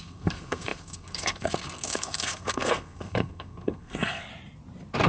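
Handling noise of a phone recording with its lens covered: irregular clicks, rubbing and knocks against the microphone, a brief hiss, then several heavy thumps near the end.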